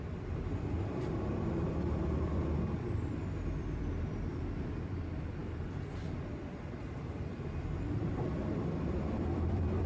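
Nova Bus LFS city bus running along the street, heard from inside the cabin near the rear door: a steady low engine and drivetrain rumble mixed with road noise, swelling louder about a second in and again near the end.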